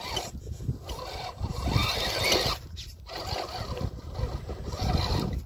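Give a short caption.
Vaterra radio-controlled rock crawler's electric motor and geared drivetrain running in stop-start throttle bursts as it climbs rock, its tyres working over loose stone.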